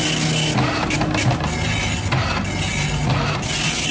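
Dot-matrix printer printing on continuous paper: the print head runs across in bursts of about half a second to a second, with short pauses between lines.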